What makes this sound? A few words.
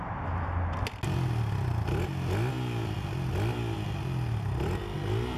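dirt bike engine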